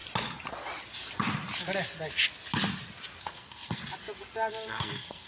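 A volleyball struck by hand during a rally: five sharp slaps about a second apart, the loudest near the middle. Short shouts from the players come between the hits.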